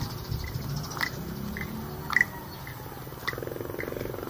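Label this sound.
footsteps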